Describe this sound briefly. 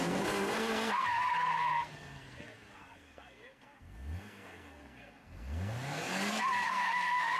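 Fiat Uno doing a burnout: the engine is revved hard and the spinning front tyres squeal in a steady, high-pitched note. This comes in two loud bursts.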